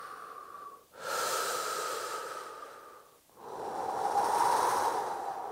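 A man's slow, deep breathing, paced with the movements of a slow tai chi–style form: a breath trailing off about a second in, then a long breath of about two seconds and another of about three.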